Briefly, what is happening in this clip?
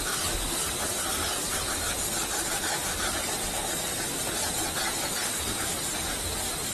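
A stick of dry drawing medium scribbling on sketchbook paper.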